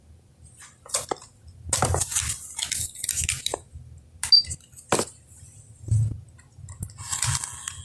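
Plastic clicks, snaps and handling knocks as the detachable faceplate of a Pioneer DEH-3UB car stereo is taken off and clipped back on: a scatter of sharp clicks over several seconds.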